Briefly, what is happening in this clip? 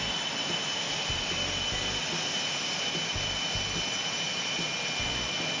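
Twin jet engines of Blue Angels F/A-18 Hornets running at taxi power as the jets roll into parking.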